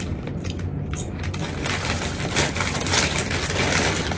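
A chip bag crinkling and rustling without a break as hands fold and work at its open top.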